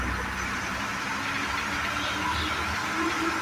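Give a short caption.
MSRTC state transport bus heard from inside the cabin: its diesel engine running steadily under the noise of tyres on wet tarmac.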